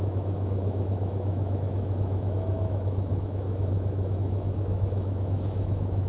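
Steady low hum over a constant rumbling background picked up by an outdoor nest camera's microphone, with a couple of faint high chirps.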